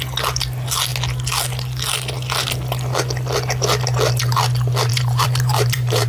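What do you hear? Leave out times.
Close-miked crunching and chewing of raw cabbage leaves: many quick, crisp crunches one after another, over a steady low hum.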